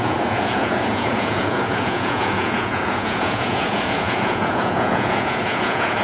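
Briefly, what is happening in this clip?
New Hope & Ivyland #40, a 2-8-0 Consolidation steam locomotive, working hard on a runby, its stack exhaust beating rapidly and growing louder as it approaches.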